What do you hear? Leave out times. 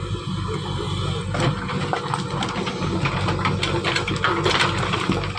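JCB backhoe loader's diesel engine running steadily under load as the backhoe bucket digs into rocky ground, with repeated knocks and clatter of stones and metal throughout.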